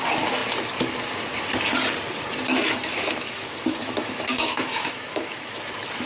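A metal slotted spatula stirring and scraping chicken pieces and potatoes through thick masala in a metal pot, with irregular clinks and scrapes against the pot over a steady sizzle as the chicken browns on low heat.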